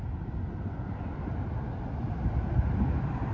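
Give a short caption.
Road traffic passing on a city street: a steady low rumble of engines and tyres.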